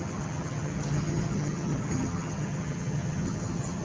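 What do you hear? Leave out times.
Steady low outdoor rumble, like distant traffic, under a constant thin high hiss, with no clear single event.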